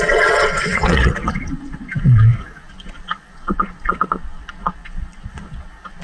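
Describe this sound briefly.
Water gurgling and splashing around a spearfisher's camera as it moves through and up to the lake surface.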